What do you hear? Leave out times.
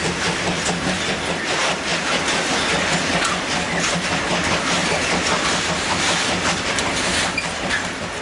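Coal train's hopper wagons rolling past, wheels clattering over rail joints in a steady, even rhythm under a constant low rumble.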